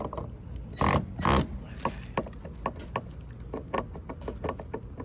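Cordless drill-driver run in two short bursts about half a second in, snugging up door hinge screws, with scattered light clicks and taps around them.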